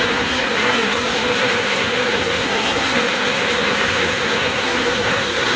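Small electric model trains running around a track loop: a steady whir of their motors and wheels on the rails, with a constant low hum under it.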